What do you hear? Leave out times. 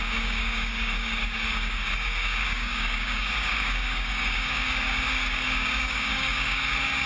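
Electric motor and propeller of a large RC Cessna 185 floatplane running steadily in flight, with air rushing past the wing-mounted camera. The drone shifts slightly in pitch a few times as the throttle changes.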